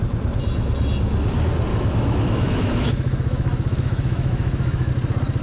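Royal Enfield Meteor 350's single-cylinder engine running under way, its steady firing thump heard from the bike. About three seconds in, a building rush of noise cuts off and the engine note shifts.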